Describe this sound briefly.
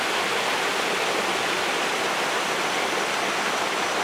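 Water rushing over rock in a shallow stream.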